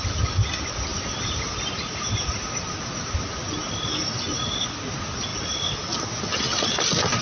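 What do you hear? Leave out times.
Steady high-pitched drone of insects.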